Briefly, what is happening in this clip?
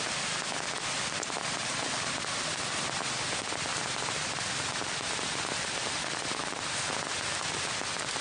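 Steady rain falling on tree foliage, an even hiss dotted with many close raindrop ticks.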